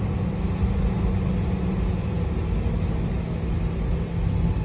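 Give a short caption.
Steady cabin rumble of a jet airliner taxiing on the ground, with a faint whine that wavers slightly in pitch.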